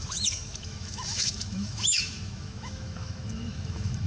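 Infant long-tailed macaque crying: two short, high squeals that rise and then fall, about a second and a half apart, with a brief rustle between them.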